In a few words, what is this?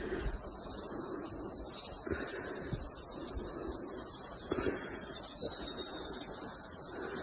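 insects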